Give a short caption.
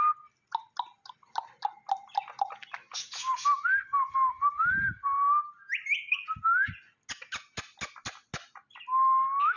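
Indian ringneck parrot whistling a string of short notes, many sliding upward in pitch.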